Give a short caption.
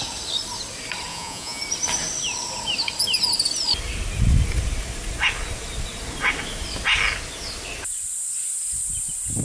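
Bushveld ambience: several birds chirping and whistling in short repeated calls over a faint steady high insect hum.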